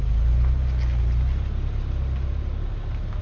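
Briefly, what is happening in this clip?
Renault car's engine starting.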